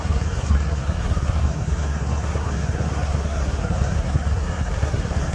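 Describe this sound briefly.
Land Rover-based road train's engine idling steadily, a low even rumble.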